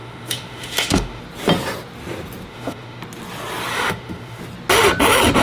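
A hand saw cutting through a sheet of cast acrylic plastic, with quick back-and-forth strokes about three a second starting near the end. Before it come a few light knocks and a short scrape.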